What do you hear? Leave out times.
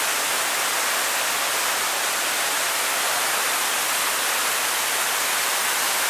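Duf waterfall pouring down a narrow rock cleft: a steady rush of falling water.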